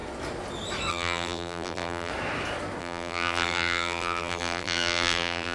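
Overhead sectional garage door closing under its opener, with a steady rolling run and squeals from the rollers in their tracks coming and going.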